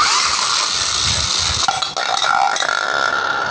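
A Beyblade launcher fires about a third of half a second in with a sudden whir and a quick rising tone. The released top then spins on a ceramic plate, a steady high whirring hiss, with a thin high hum settling in about halfway through.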